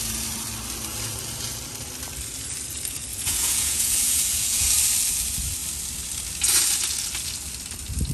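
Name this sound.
sizzling meat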